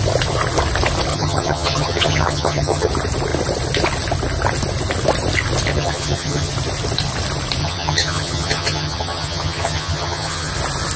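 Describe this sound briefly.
Hot oil in a wok sizzling and bubbling steadily as rounds of dough deep-fry and puff, with scattered sharp crackles.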